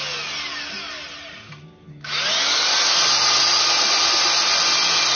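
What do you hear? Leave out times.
Electric drill with a long bit boring through the pressure-treated wooden beam of a dock frame, the motor running steadily with its pitch sliding as the load changes.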